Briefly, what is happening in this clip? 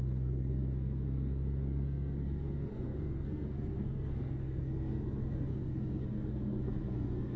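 Large motorcycle engine running steadily while riding, its note stepping up or down a few times along the way.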